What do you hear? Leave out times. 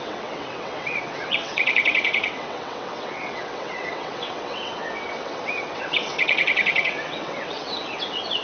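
Common nightingale singing over steady background noise.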